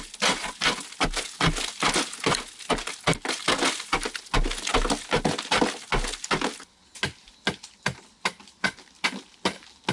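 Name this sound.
digging tool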